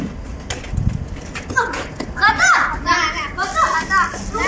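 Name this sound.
children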